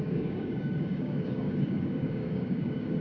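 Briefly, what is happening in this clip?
Airliner jet engines running at steady low power while the plane taxis, heard inside the cabin as an even hum and whine with no build-up in thrust.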